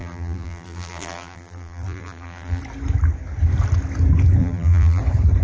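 Wind buffeting the microphone in a low, uneven rumble that gusts stronger about halfway through, over faint lapping of small waves at the shoreline.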